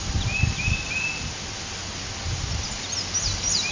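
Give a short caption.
Outdoor wind rumbling on the microphone.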